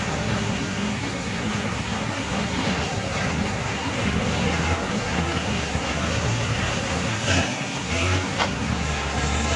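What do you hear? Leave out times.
Heavy trucks and other vehicles climbing a steep hairpin bend, their engines running under load.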